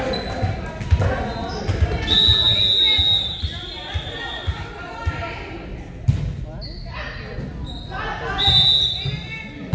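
Referee's whistle blown twice: a long blast about two and a half seconds in and a shorter one near the end. Between them are voices and balls thumping on the hardwood gym floor.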